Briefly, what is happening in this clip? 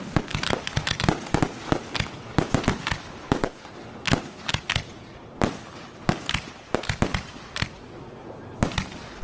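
Professional aerial fireworks shells launching and bursting.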